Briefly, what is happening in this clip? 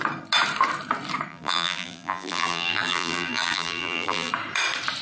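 Steel spoon stirring a thick mayonnaise-and-corn mixture in a glass bowl, with irregular clinks and scrapes of the spoon against the glass.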